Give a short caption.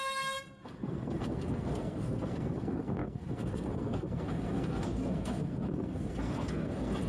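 Narrow-gauge passenger train carriage running along the track: a steady rumble with frequent wheel clicks.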